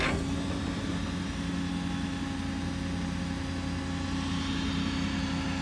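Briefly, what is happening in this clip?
Ford 6.7 L Power Stroke diesel running steadily with the PTO engaged, driving the hydraulic pump of the truck's IMT service crane, with a whine that shifts as the crane functions are worked.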